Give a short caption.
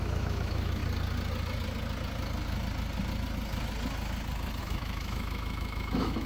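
Heavy diesel machinery engines running.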